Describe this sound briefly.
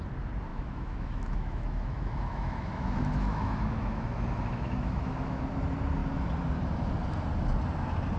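Steady low outdoor rumble of road traffic.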